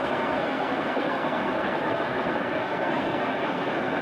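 Express passenger train passing: a steady rushing rumble of wheels on rails that drops away abruptly near the end.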